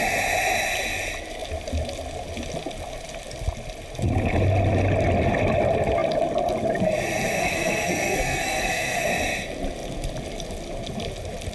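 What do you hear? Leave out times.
A scuba diver breathing through a regulator underwater: hissing inhalations alternate with louder bursts of exhaled bubbles, about three breath cycles.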